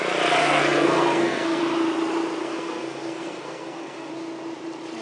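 A steady engine hum that swells about half a second in and then slowly fades, as of a motor vehicle or aircraft passing.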